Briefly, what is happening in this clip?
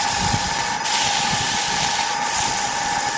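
Wood lathe running with a steady motor whine while sandpaper hisses against the spinning wood.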